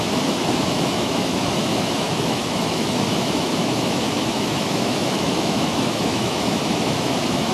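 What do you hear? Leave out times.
Waterfall: the steady, unbroken rush of white water falling and cascading over rocks.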